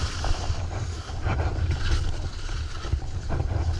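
Black Crows skis hissing and scraping over the snow on a downhill run. A low rumble of wind buffets the action camera's microphone.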